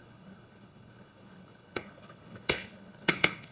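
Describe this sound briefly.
A metal spoon clicking against a plastic chopper bowl as spoonfuls of mayonnaise are scooped in and knocked off.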